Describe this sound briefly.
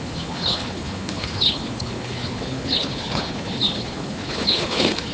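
A small bird chirping over and over outside.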